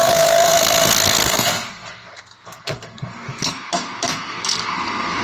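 Cordless impact wrench hammering on a wheel hub nut in a fast, loud rattle with a ringing tone, stopping about one and a half seconds in. Scattered light metal clicks and taps follow as the hub is worked by hand.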